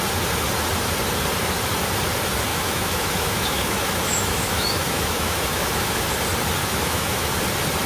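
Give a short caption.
Waterfall plunging over rock into a pool below, a steady, unbroken rush of water. A few faint high chirps sound now and then over it.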